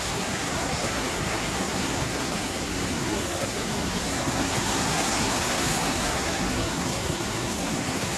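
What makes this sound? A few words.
stream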